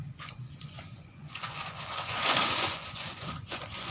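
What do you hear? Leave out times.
Brown paper food wrapping being handled and crumpled.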